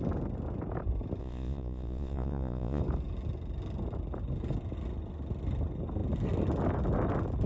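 Wind buffeting the microphone over a steady low rumble on a fishing boat, with a few louder gusts, the strongest near the end.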